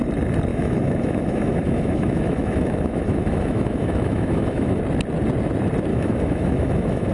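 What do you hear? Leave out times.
Mountain bike rolling fast down a gravel track, heard through a bike-mounted GoPro: a steady rush of wind on the microphone with tyre and frame rumble.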